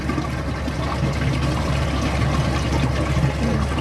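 Water flowing steadily through a sediment flume over its sand bed, with a steady low hum underneath.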